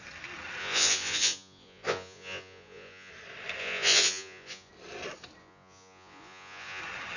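Steel balls rolling along metal channels of cold motor oil as the rack is tilted, then clacking against each other and the channel ends. The loudest bursts of clacks come about a second in and about four seconds in, with smaller clicks between, and a rolling sound building again near the end.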